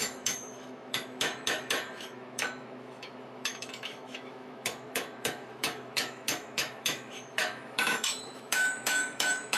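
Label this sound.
forging hammer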